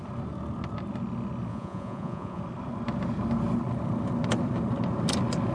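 Coach bus engine heard from inside the cabin as the bus pulls away, its low hum growing steadily louder as it gets moving. A few sharp clicks sound near the end.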